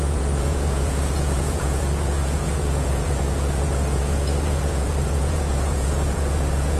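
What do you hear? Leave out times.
Heavy engine of the barge-unloading machinery running at a steady low drone, with a constant hiss over it and no change throughout.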